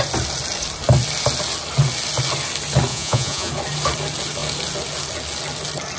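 Tomato-onion masala gravy sizzling in hot butter and oil in a nonstick kadai while a plastic spatula stirs and scrapes it. A steady hiss runs under repeated short knocks and scrapes of the spatula against the pan, the sharpest about half a second in.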